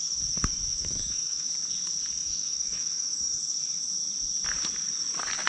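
Steady high-pitched drone of an insect chorus in summer woodland. There is a single knock about half a second in, and a few footsteps on the forest floor near the end.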